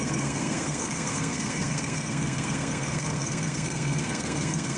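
The engine of an Uragan Taiga 2000 motorized snow pusher (tracked tow unit) running steadily at an even speed.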